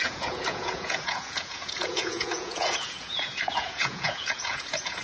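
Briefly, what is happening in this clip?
Giant panda biting and chewing a fresh bamboo shoot: irregular crisp crunches and snaps as it eats.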